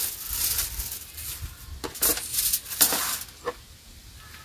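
Aluminium foil crinkling and crackling as a foil-covered pan is handled, in an uneven run of crackles that stops about three seconds in, followed by a single light click.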